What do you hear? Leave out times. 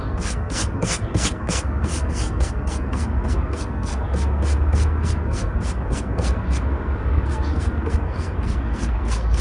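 A paintbrush scrubbing paint onto a model railway baseboard in quick, repeated back-and-forth strokes, with a couple of short pauses.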